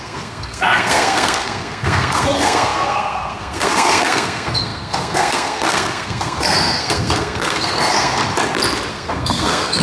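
Squash rally: the ball smacking off rackets and the court walls again and again, each hit echoing in the enclosed court, with shoes squeaking on the wooden floor.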